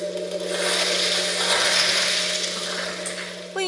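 A steady low drone under a rushing, hiss-like noise that swells in over the first second and fades away near the end.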